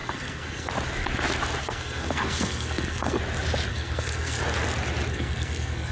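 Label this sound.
footsteps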